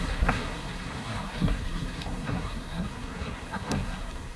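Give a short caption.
Small waves slapping and knocking on a plastic fishing kayak's hull as it moves along, carried into the hull-mounted camera as irregular sharp taps.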